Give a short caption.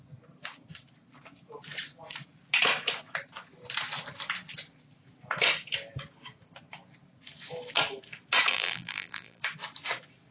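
Hockey card packaging being torn open and handled: scattered crackles, tears and clicks of wrapper and plastic.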